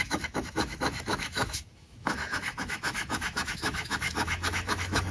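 The coating of a scratch-off lottery ticket being scraped off in quick, repeated strokes, with a short pause about one and a half seconds in.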